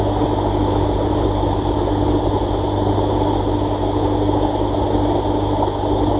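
Steady low mechanical hum with a dense rushing noise, heard underwater in a koi pond, typical of the pond's pump running.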